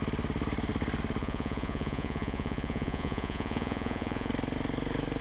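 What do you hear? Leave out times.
KTM 450 SX dirt bike's single-cylinder four-stroke engine running steadily, heard from the rider's helmet camera, its pitch dipping and rising with the throttle now and then.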